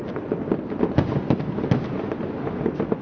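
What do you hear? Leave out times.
Aerial firework shells bursting in a continuous barrage, many bangs in quick succession over a steady rumble and crackle.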